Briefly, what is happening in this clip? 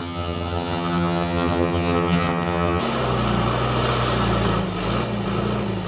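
New Holland tractor's diesel engine running as the front loader pushes pan clay.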